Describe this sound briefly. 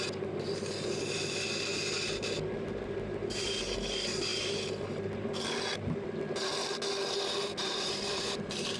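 Record Power wood lathe running with its steady motor hum while a turning tool cuts into a spinning cherry-wood goblet blank in repeated scraping passes with short breaks.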